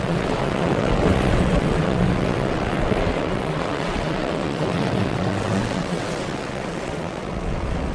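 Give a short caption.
Triple Yamaha outboard engines on a center-console boat running at speed, a steady drone under the hiss of spray and wake, with wind buffeting the microphone.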